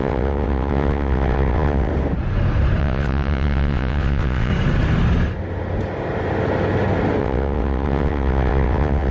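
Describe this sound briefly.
Road and engine noise of a moving vehicle, a steady low rumble that changes abruptly a few times.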